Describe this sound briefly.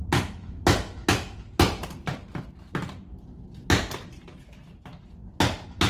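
Plastic and parts of a smashed DJI FPV drone being snapped and broken apart.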